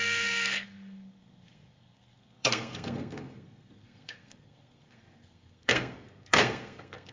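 A small electric motor whirs, rising in pitch to a steady whine, then stops about half a second in. After that come sharp metal clacks from the IBM Selectric's mechanism being worked by hand: one about two and a half seconds in and two more close together near the end.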